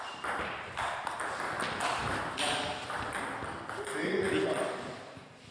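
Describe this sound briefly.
Table tennis ball clicking sharply off bats and the table in rallies, with people's voices in the hall.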